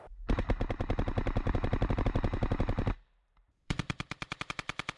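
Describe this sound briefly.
Automatic fire from a 5.56 AR-15 with a Wolf A1 (Taiwanese Type 91) gas-piston upper. There are several long bursts of rapid, evenly spaced shots, broken by short silences, and a single click just before the first burst.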